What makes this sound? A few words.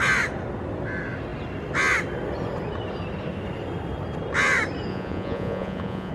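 crow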